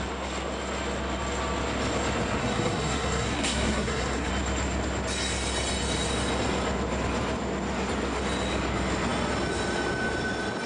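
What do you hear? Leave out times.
Diesel freight locomotive running under power as it approaches and passes.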